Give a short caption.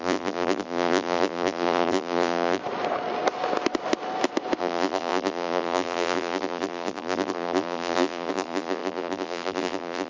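Fireworks going off densely: a continuous rapid run of bangs and crackling from many aerial shells and firecrackers at once.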